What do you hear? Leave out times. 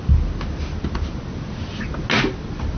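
Handling noises from a clear acrylic stamp block and a plastic Stampin' Pad ink pad on a wooden table.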